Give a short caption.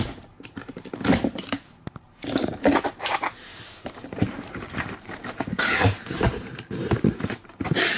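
A cardboard case of Hot Wheels cars being opened by hand: tearing, crinkling and scraping of tape and cardboard.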